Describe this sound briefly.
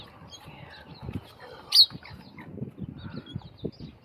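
Birds chirping in the background: scattered short chirps and calls.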